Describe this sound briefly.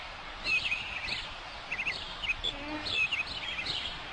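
Birdsong: many small birds chirping and calling together.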